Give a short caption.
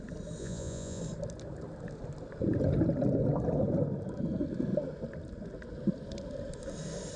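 A scuba diver breathing through a regulator, heard underwater.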